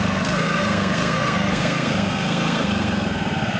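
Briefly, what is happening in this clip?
Honda HR215 lawnmower's single-cylinder engine running and surging, its speed rising and falling over and over. The surging is the sign of a fuel delivery problem: obstructed carburetor jets.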